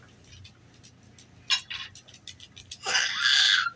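Light clicks of wooden beads and pieces on a toddler's bead-maze activity cube, a sharper click about halfway through, then a breathy hiss lasting about a second near the end.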